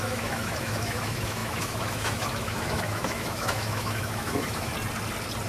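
Tap water running steadily onto a whole fish and a plastic cutting board as hands rinse and rub it, with a few faint wet taps. A steady low hum runs underneath.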